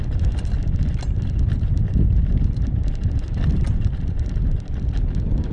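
Wind buffeting the microphone while an e-bike rolls over a rough dirt trail, with scattered sharp clicks and rattles from the tyres and bike over gravel and bumps.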